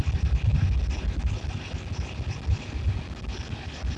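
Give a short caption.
Wind buffeting the microphone of a phone carried on a moving motorcycle, a loud, gusty low rumble.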